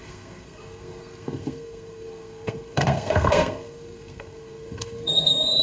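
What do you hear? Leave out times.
Knocks and clinks as the pot of an electric Turkish coffee machine is handled and stirred with a spoon.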